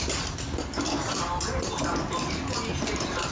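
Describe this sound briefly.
Toy poodle's claws clicking on a hard wooden floor as it trots, a light, irregular patter of small ticks.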